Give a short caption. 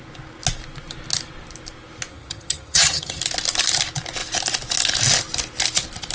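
Foil wrapper of a Pokémon Sword & Shield booster pack crinkling and tearing as it is opened by hand, with scattered sharp clicks of handling.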